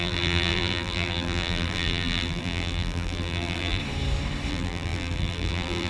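Personal watercraft engine running at speed, its pitch rising and falling with the throttle, over the rush of spray and wind.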